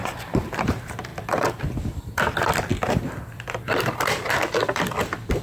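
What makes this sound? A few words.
plastic packaging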